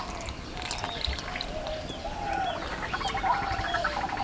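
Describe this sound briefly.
Water splashing and sloshing as hands rub and lift jujube berries in a steel bowl of cold water, with birds calling in the background.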